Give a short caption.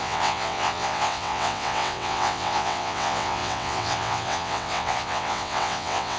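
Many horses' hooves clip-clopping on asphalt as a mounted column walks and trots past, the strikes overlapping into a dense, continuous clatter. Vehicle engines run steadily underneath.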